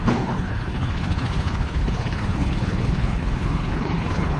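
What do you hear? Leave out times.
Steady rush of road and traffic noise with wind on the microphone while riding a bicycle past cars, with a few brief knocks.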